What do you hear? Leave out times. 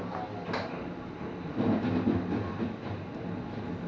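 Kintetsu Ise-Shima Liner electric train running through a tunnel, heard from inside the front of the passenger cabin: a steady low running hum with irregular sharp clicks and knocks from the wheels over rail joints and points.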